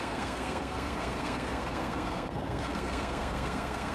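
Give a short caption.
Dump truck's diesel engine running steadily with the PTO engaged, its turning coupling driving the hydraulic pump that raises the dump bed.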